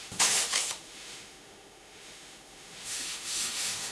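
Hands pressing and smoothing noodle dough on a floured tabletop: soft brushing and rustling, a short louder burst in the first second, quieter in the middle, picking up again near the end.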